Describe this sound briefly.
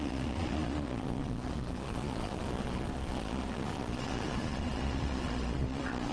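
Motorcycle engine running while riding in town traffic, its pitch rising and falling with the throttle, with wind noise on the handlebar-mounted microphone.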